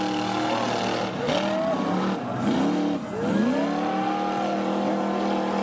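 Monster truck engine revving hard in about four sharp bursts, each rising and falling in pitch, as it climbs over crushed cars. It then holds a steady high-revving note.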